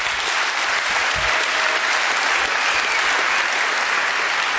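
A large audience applauding with steady clapping, in answer to the lecturer's point.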